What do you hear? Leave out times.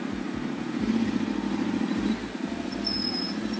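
Ducati Multistrada 1200 Enduro's L-twin engine running at low revs with a fast, even pulse as the bike rolls slowly.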